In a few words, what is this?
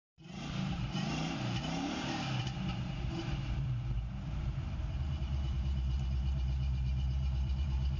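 car engine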